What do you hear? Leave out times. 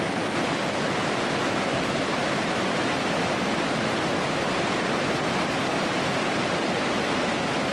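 Whitewater of a small waterfall cascading over rock ledges: a steady rush of falling, splashing water close by.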